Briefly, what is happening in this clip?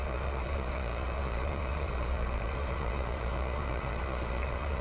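Pipistrel Virus light aircraft's Rotax 912 four-cylinder engine and propeller running steadily at constant power in flight: an even, low drone that does not change.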